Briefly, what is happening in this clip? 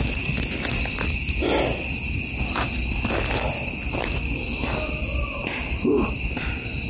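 Insects chirring in a steady chorus, held on two high pitches. Over it come a few short grunts of effort from a man doing chin-ups on a bar.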